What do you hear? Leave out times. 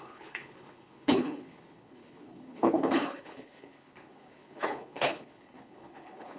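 A pool shot: the cue strikes the ball, and pool balls clack together and knock against the table.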